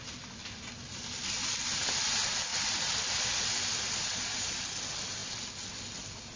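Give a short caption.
Carp tail pieces frying in hot oil in a wok: a steady sizzle with scattered sharp spatter pops.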